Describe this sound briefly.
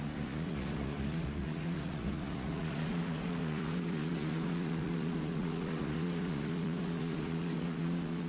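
Outboard motor running at a steady cruising speed, pushing a wooden dugout canoe, with water rushing and spraying along the hull.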